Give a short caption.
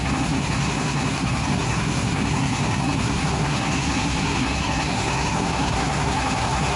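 Engine powering a home-built bandsaw sawmill, running steadily at constant speed.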